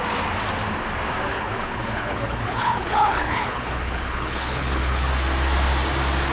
Field recording, soundscape
rec. setup: M/S matrix-AKG mics (in Zeppelin mounted on Manfrotto tripod)>Sound Devices mixer. 88200KHz